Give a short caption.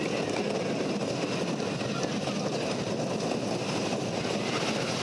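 Wooden roller coaster's Timberliner train running along its track: a steady rushing rumble that holds even throughout.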